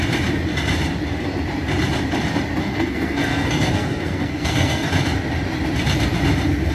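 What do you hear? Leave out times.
Freight train cars rolling past close by: a steady, loud rumble of steel wheels on rail, with repeated clicks as the wheels cross rail joints.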